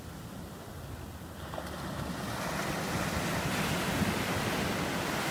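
Small waves breaking and washing up on a sandy beach, the surf hiss swelling about two seconds in, loudest around the middle and easing near the end. Wind buffets the microphone with a low rumble underneath.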